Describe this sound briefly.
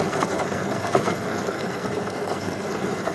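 Electric unicycles riding on a dirt trail: a steady rush of tyre and travel noise mixed with the hub motor's whine.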